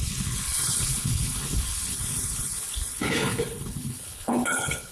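Tamarind water poured into a hot steel pan of fried onion, tomato and chilli-powder masala, sizzling sharply as it hits, then settling to a fainter sizzle while it is stirred with a steel spoon.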